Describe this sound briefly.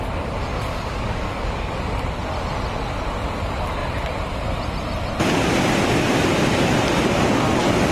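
Steady rush of fast-flowing floodwater.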